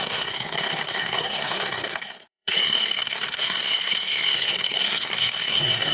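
Anchor windlass running, paying out anchor chain that rattles over the bow roller, with a steady high whine. The sound drops out for a moment about a third of the way in, then carries on.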